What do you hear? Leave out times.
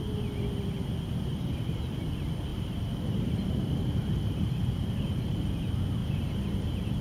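Outdoor evening ambience: a steady low rumble under a continuous high-pitched chorus of small calling animals.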